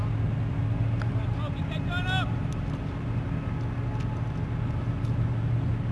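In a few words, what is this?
military vehicle engine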